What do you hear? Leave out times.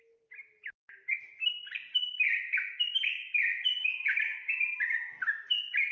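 Yellow-vented bulbul (trucukan) singing.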